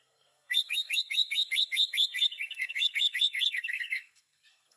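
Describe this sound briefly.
Caged albino sooty-headed bulbul (kutilang) calling.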